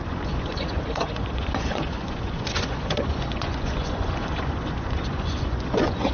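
Cooking utensils clicking and clinking a few times: a ladle is lifted from a metal bowl and then stirs a pot of stew on a portable gas stove, with a cluster of clinks near the end. A steady hiss lies underneath.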